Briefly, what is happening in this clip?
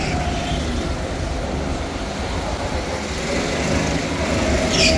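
Several go-karts' engines droning steadily as the karts run around the track, over a low rumble.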